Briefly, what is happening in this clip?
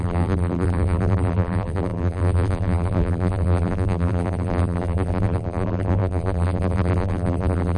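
Steady running noise of a moving passenger train heard from on board, with wind rushing over the microphone.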